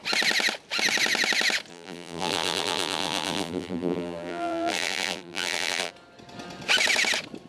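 Electric airsoft rifle firing full-auto in about six short bursts, each a rapid string of evenly spaced clicks lasting half a second to a second, with short pauses between.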